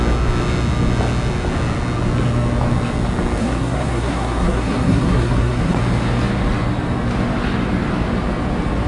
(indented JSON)
{
  "title": "Dragon City Mall, Calgary, AB, Canada - Dragon City",
  "date": "2015-12-08",
  "latitude": "51.05",
  "longitude": "-114.06",
  "altitude": "1062",
  "timezone": "America/Edmonton"
}